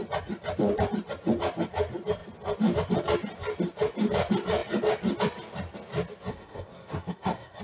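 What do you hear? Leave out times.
Hand backsaw cutting across a wooden board: a few light starting strokes.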